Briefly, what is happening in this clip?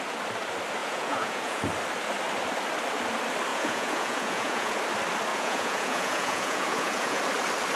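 Mountain creek rushing over rocks, heard as a steady wash of water.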